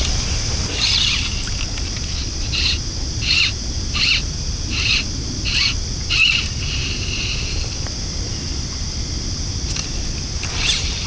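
A bird calling repeatedly, short faint calls coming about every three-quarters of a second, with a pause before they start again near the end.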